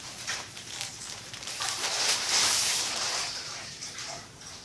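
Plastic poly mailer bag and clothing rustling and crinkling as a package is unpacked, loudest about two to three seconds in.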